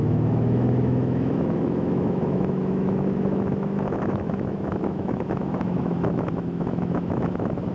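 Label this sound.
boat engine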